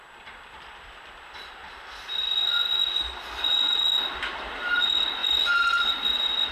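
Tram approaching and passing close by, its steel wheels squealing on the rails in a high, steady tone that comes and goes several times over a running rumble. It grows louder about two seconds in as the tram draws level.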